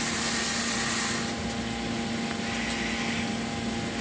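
Okuma MX45VAE CNC vertical mill running with flood coolant spraying over the workpiece and vises, a steady hiss over the machine's hum. About a second in, the coolant spray shuts off and the hiss drops away, leaving the steady machine hum.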